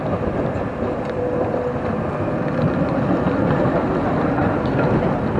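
Articulated tram passing close on wet street rails: a steady rumble of wheels and running gear that builds slightly as it goes by, with a faint held whine about a second in.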